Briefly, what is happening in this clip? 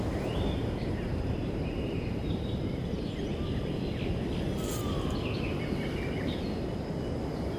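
Outdoor seaside ambience: a steady rush of wind and distant surf, with birds chirping on and off and a thin steady high whine.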